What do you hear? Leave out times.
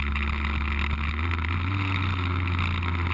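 Lambretta scooter's two-stroke RB20 engine running under way, heard from on board over a steady hiss. Its pitch eases up and down through a bend, climbs steadily under acceleration.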